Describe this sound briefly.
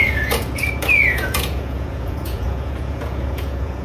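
Scattered sharp clicks and light knocks of hands working a duplex outlet, a light switch and their wires at a plastic electrical box, over a steady low hum.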